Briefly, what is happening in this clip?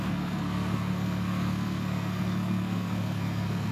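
Bus engine running under way, heard from inside the bus.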